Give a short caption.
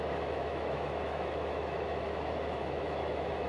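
Steady running noise of a passenger train, heard from inside the carriage: an even, unbroken rumble and rush with a constant low hum underneath.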